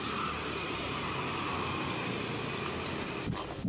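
Steady rolling noise of a bicycle being ridden on a paved road: tyre and wind noise on the microphone, with a couple of short knocks near the end.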